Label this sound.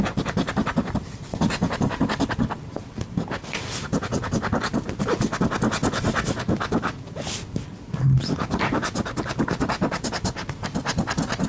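scratch ticket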